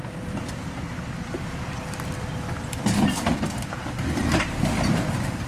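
Jeep Wrangler running at low speed as it crawls over boulders, a steady low rumble. From about two and a half seconds in come louder rough bursts as the tires work over the rocks.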